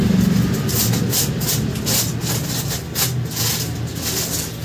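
Shiny sequin-embroidered lehenga fabric rustling as it is handled and shifted, a string of soft irregular crinkles over a low steady hum.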